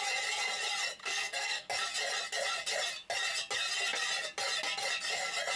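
A utensil stirring melted candle wax and fragrance oil in a stainless steel pouring pitcher, scraping against the metal sides without a break except for brief dips about every second. This is the oil being blended into the wax.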